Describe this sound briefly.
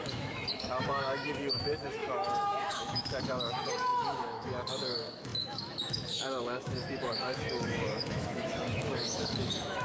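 Live basketball game sound in a gymnasium: a basketball dribbling on the hardwood court amid the calls and chatter of players and spectators, echoing in the large hall.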